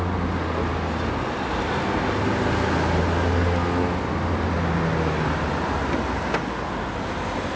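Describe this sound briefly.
Road traffic: a steady stream of cars and lorries passing, engines and tyre noise.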